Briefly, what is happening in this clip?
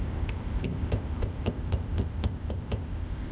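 Diesel truck engine idling steadily, over which a hammer strikes the broken driveshaft stub at the differential in quick runs of sharp metallic taps, with a few louder single hits.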